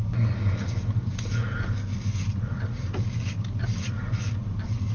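Five-blade cartridge of a Gillette Labs heated razor scraping through lathered stubble in a series of short, slow rasping strokes, over a steady low hum.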